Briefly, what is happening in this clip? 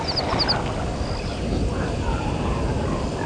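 Birds calling around a waterhole: many short honking calls mixed with quick high chirping trills.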